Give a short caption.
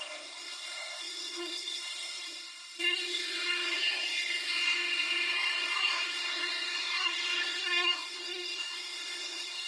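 Electric router running at full speed: a loud, steady high motor whine over the rush of the bit. Its pitch rises slightly and sags briefly now and then as it takes load.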